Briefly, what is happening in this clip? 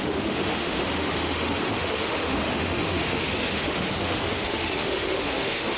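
Long freight train of rail cars rolling steadily past below, the continuous noise of steel wheels running on the rails.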